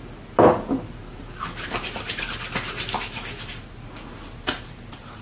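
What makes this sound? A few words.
hands rubbing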